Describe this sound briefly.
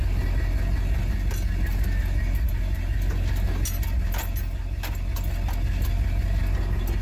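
Chrysler 383 big-block V8 with a new exhaust, a deep rumble heard inside the pickup's cab as the truck drives off and cruises.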